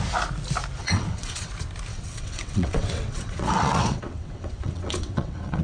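Handling noise of an electric wax warmer's cord being plugged in: rustling with a few scattered light clicks and knocks, and a muffled swell of sound about three seconds in.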